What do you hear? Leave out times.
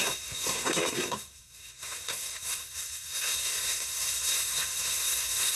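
Small knickknacks knocking and clicking against each other as they are rummaged through by hand.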